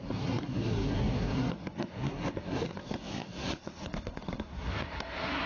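Aerial fireworks bursting: a rapid run of sharp bangs from about one and a half seconds in, giving way near the end to a steady hiss.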